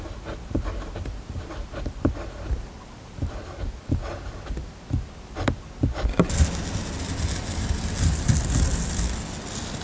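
Pencil writing on oil pastel-coated paper: short, scattered scratching strokes and ticks. About six seconds in, these give way to a steady hiss with low rumbling.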